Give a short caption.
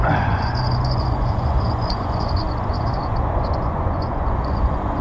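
Insects chirring in a steady high band over a low, steady outdoor rumble.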